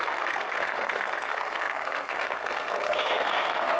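Studio audience applauding: dense, steady clapping, with a brief high tone about three seconds in.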